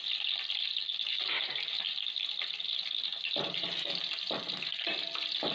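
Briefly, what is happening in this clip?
Spices, shallots and green chillies sizzling steadily in hot oil in an aluminium pot, with a wooden spatula scraping and stirring in repeated strokes.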